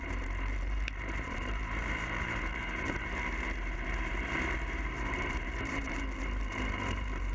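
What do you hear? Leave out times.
The 2022 Husqvarna TE300i's two-stroke single-cylinder engine running under way, its revs rising and falling as it is ridden, with heavy wind rumble on the bike-mounted microphone.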